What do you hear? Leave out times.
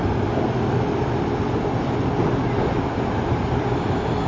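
JR Hokkaido KiHa 183 series 5200 diesel railcars idling with their engines warm after start-up, a steady low running note with no change in speed.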